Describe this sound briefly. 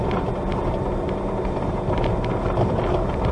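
A vehicle driving along a dirt road: a steady engine drone under road and tyre noise.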